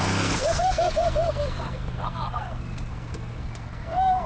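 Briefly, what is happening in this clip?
Twin-turbocharged 408 Windsor small-block Ford V8 of a 1933 Factory Five hot rod pulling hard at full throttle, heard from inside the open cabin.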